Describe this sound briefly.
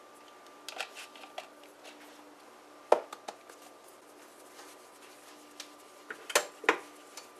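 Hands patting, shaping and pressing small balls of cassava roti dough on a floured countertop: scattered soft taps and knocks at irregular moments, over a faint steady hum.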